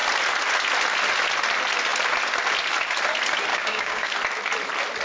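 Audience and cast applauding, a dense clapping that slowly dies down near the end.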